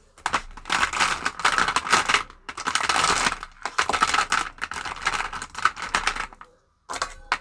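Clear plastic cash pocket and polymer banknotes being handled: rustling with quick irregular clicks, stopping about six and a half seconds in.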